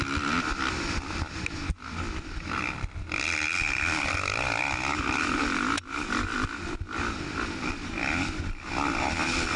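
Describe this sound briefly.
Racing ATV engine running hard at high revs, the throttle chopped and reopened again and again, with frequent brief dips in loudness.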